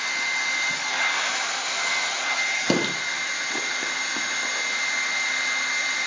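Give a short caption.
Electric heat gun blowing steadily, a whooshing air flow with a thin steady whine, as it heats carbon-fibre-look vinyl wrap to soften it for stretching over a curved cycle wing. Three dull thumps come at intervals.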